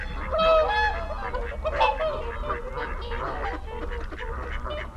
Dumfries, UK - whooper swan soundscape ... sass ...
whooper swan soundscape ... scottish water hide ... xlr sass on tripod to zoom h5 ... bird calls from ... teal ... moorhen ... mallard ... barnacle geese ... shoveler ... mallard ... jackdaw ... time edited unattended extended recording ... at 50:00 mins approx ... flock of barnacle geese over fly the hide ... time edited unattended extended recording ...
31 January 2022, ~17:00